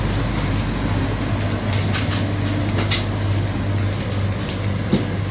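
Steady low hum of a shop's background noise, with a few faint clicks and taps about one and a half, two and a half and four and a half seconds in.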